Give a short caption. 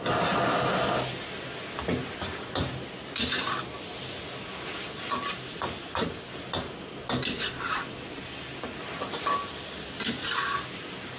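Noodles and vegetables sizzling in a wok over a gas wok burner, with a metal spatula scraping and clacking against the wok many times.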